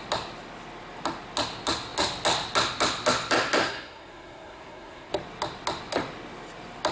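Claw hammer tapping small 3/4-inch 18-gauge brad nails into a wooden tab, in quick runs of light strikes about three or four a second with short pauses between.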